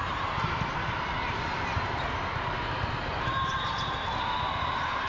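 Volleyball match ambience: a steady hubbub of spectator and player voices with a few ball strikes on the court.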